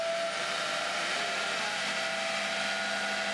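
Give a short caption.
Nissan 200SX engine run on a rolling road.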